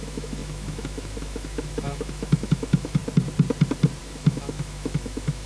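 Soft, irregular knocks, several a second, from about two seconds in until near the end, over a steady low hum.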